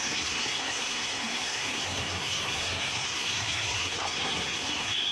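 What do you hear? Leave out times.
Washed dried bombil (Bombay duck) sizzling steadily in hot oil in an iron kadhai.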